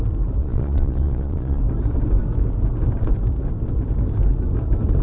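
Steady low rumble of road and engine noise inside a car's cabin while driving on a snow-covered highway.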